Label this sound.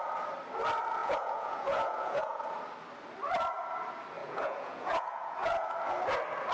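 dog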